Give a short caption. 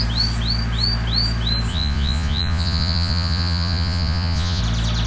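Birds singing over a steady low hum. First comes a quick run of chirps.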